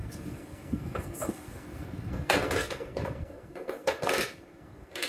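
Hollow plastic parts of a rocking-horse toy being handled and fitted together: low rubbing at first, then a run of about five knocks, clacks and scrapes of plastic from about two and a half seconds in, as the parts are pushed to lock into place.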